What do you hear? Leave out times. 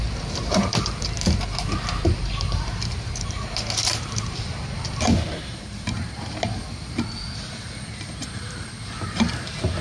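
Small metal chain clinking as it is handled and fastened with pliers: scattered light clicks and jingles of links and pliers on the ring.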